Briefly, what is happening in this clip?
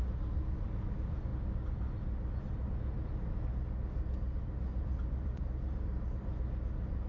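Scania 530S truck's V8 diesel engine running steadily on the move, with tyre and road noise, heard inside the cab.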